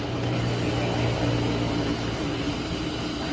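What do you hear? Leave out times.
Shrimp, octopus and meat sizzling in a hot wok as they stir-fry, a steady hiss.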